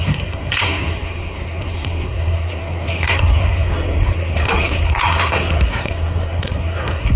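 Steady low hum of a room fan, with a handful of sharp clicks and taps spread through it.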